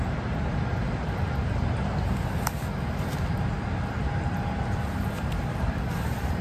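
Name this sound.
background noise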